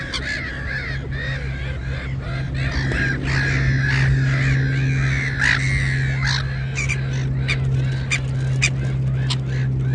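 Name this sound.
bird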